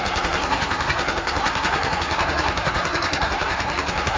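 Wooden fishing boat's inboard engine running steadily under way, a fast even putt-putt of about ten beats a second.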